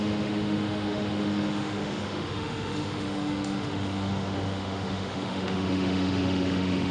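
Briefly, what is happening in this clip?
Steady rush of fast water below a dam's running generators, with wind on the microphone.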